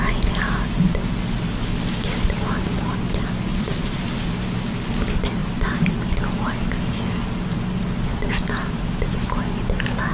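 A woman whispering, with scattered light clicks and crackles throughout, over a steady low hum.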